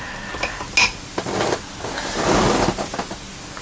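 Makeup brushes knocking against a ceramic dish as they are handled: a sharp click at the start and another about a second in, then soft rustling.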